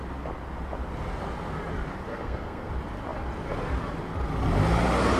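A Jaguar saloon car driving slowly past close by, its engine and tyres on the wet road swelling loudly about four seconds in as it passes.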